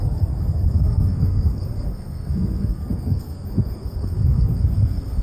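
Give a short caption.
Steady, high chirring of insects over a low rumbling noise on the microphone.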